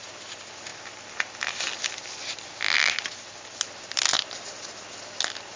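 Small rubber tyre being worked onto a scale-model car wheel rim by gloved fingers: two short rubbing scrapes and several sharp clicks, the loudest a little over two and a half seconds in.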